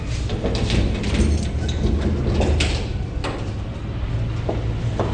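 Sheet-metal door being unlocked and pulled open: a string of sharp clicks and metallic knocks from the lock and the door.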